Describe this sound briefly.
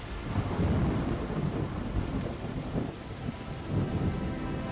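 Steady rain with rolling thunder.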